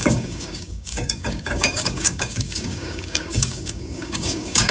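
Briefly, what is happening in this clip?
Brake pad being worked by hand into a rear caliper carrier against its new spring clips: irregular metal scraping and light clicks, with a few sharper knocks.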